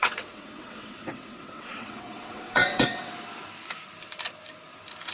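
An egg knocked twice in quick succession on the rim of a stainless steel mixing bowl, the bowl ringing briefly after each knock, followed by a few faint clicks as the shell is handled.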